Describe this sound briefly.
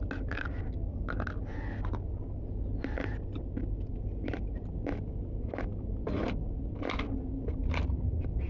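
Crunching bites and chewing of a dry chunk of multani mitti (Fuller's earth clay).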